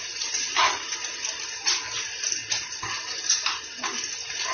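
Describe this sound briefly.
Sliced onions frying in a pan with a steady sizzle, and a metal spoon scraping and clicking against the pan now and then as they are stirred.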